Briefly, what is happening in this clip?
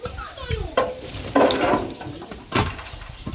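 Hollow concrete blocks knocking and scraping as they are handed up and set on top of a block wall, a few sharp knocks.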